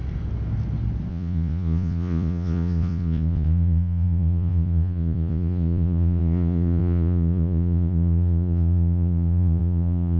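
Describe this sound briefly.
Steady low drone of a motor vehicle's engine running nearby, shifting slightly in pitch, with a few faint clicks.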